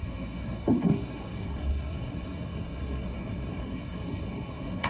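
Steady low background hum, with two quick knocks about a second in and a sharp click near the end: the chipper shredder's steel bar guard being handled and fitted back into its housing.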